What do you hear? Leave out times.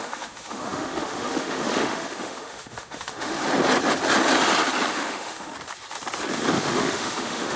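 A snowboard riding down a groomed slope: its base and edges scrape and hiss over packed snow.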